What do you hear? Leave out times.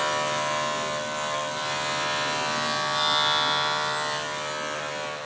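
Electric dog grooming clippers running steadily, shaving down a dog's pelt-matted coat; a steady motor tone with several even overtones.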